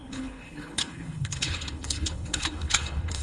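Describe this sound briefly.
Irregular metallic clicks and clacks from the steel frame parts of a gym machine being handled and bolted together, with a bolt being turned by hand.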